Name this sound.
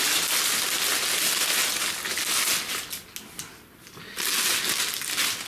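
plastic bag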